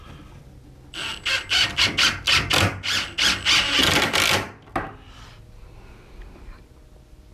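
Milwaukee cordless impact driver hammering a 3-inch construction screw into a 2x4 frame, in a run of rapid rattling impacts lasting about three seconds from about a second in.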